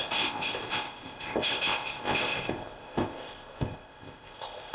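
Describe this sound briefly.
Golden retriever scrambling with a toy ball.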